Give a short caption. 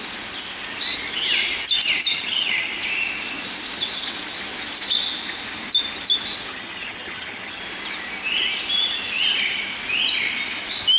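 Songbirds chirping and singing in repeated bursts of high trills and short falling notes, over a faint steady background hiss.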